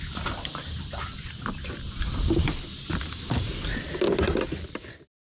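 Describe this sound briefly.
Handling noises in a fishing boat just after a crappie is landed.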